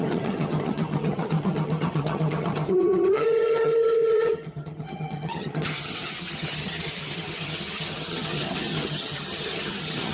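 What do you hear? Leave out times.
Steam locomotive passing at speed.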